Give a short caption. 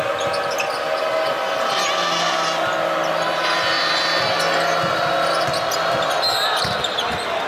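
Arena crowd noise during a basketball game, with a basketball bouncing on the court in a few sharp strikes.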